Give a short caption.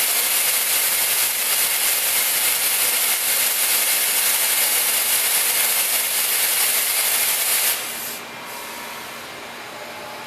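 Chevalier 2040MV vertical machining center running: a steady hiss with a low hum underneath.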